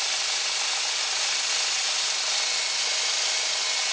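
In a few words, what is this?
drill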